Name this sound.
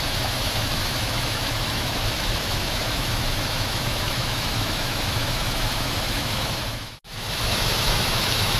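waterfall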